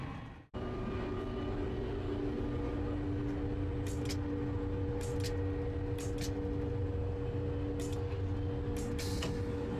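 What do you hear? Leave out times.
Steady running noise of a TGV Duplex high-speed train heard inside the carriage, a continuous rumble and hiss.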